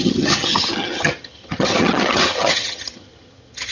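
Cardboard postal box being handled and its torn flaps worked open: rustling and crinkling with a few sharp knocks, and a brief pause midway. It goes almost silent for about a second near the end.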